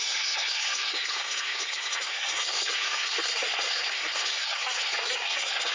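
Hot oil in a propane turkey fryer pot sizzling and crackling hard as a whole turkey is lowered into it: a steady, dense hiss thick with crackles.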